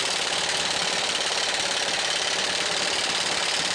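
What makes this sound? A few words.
impact wrench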